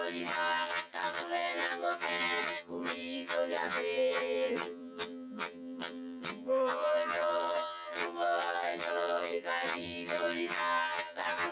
Boven-Suriname, Suriname - Futunakaba village women singing
Futunakaba village women singing. These women were participating in a project to learn them sustainable agriculture and hpow to sell their surplus on local markets. So for the first time they got money in their purse. Some men were happy with this extra income, others objected to it: women with thwie own money could get to much confidence and a big mouth. I asked a woman what she woulkd buy from her first well-earned money. She answered: "Matrassi!"
7 May 2000